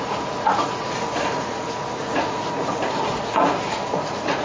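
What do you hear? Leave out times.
Wooden spoon stirring and scraping a roux of flour and oil in a metal roasting pan over low heat, with a soft steady sizzle as the flour cooks. A few sharp knocks of the spoon against the pan.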